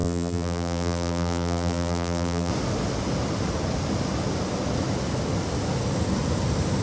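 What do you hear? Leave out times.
Cabin noise of a Cessna 208B Grand Caravan in flight: the steady drone of its single Pratt & Whitney PT6A turboprop engine and propeller, with a thin high whine, heard from inside the cabin.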